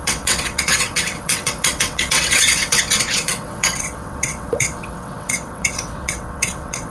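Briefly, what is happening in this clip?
Metal fork beating a raw egg in a small ceramic bowl, its tines clinking against the bowl.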